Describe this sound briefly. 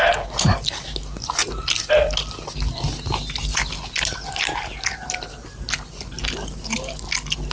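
Close-up sounds of two people chewing fatty pork belly and rice: wet mouth clicks and smacks.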